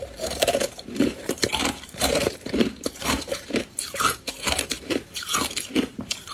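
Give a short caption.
Frozen matcha ice being bitten and chewed, a dense, continuous run of crisp cracks and crunches.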